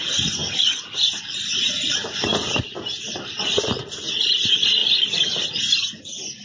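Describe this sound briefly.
Many budgerigars chattering and chirping continuously in a dense, high twittering.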